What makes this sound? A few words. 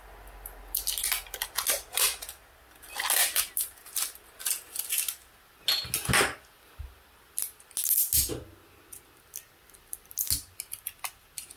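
battery pack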